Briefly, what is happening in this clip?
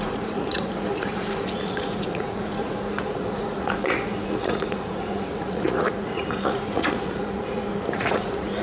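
Close-miked chewing and mouth sounds of a person eating rice and mutton curry by hand, with many irregular clicks, over a steady low hum.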